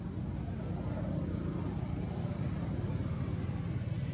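Steady, loud low rumble of outdoor background noise, with no distinct events standing out.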